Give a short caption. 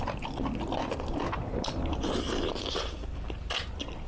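Close-miked eating: a man biting and chewing chicken curry and a raw green chilli.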